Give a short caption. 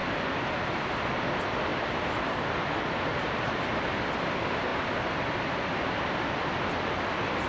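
Niagara Falls' falling water making a loud, steady rush, an even noise that does not change.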